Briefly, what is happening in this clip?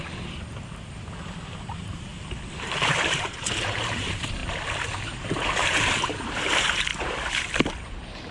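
Water sloshing and splashing in a few swells over a steady low rumble of wind on the microphone.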